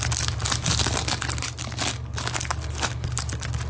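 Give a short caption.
Clear plastic wrapping crinkling and crackling as hands work it off a cardboard film-frame card, a dense, irregular run of crackles.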